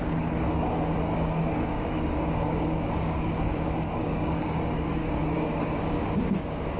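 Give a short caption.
Interior of a 1977 Stadtbahn light-rail car under way: a steady rumble of wheels and running gear with a humming drive tone.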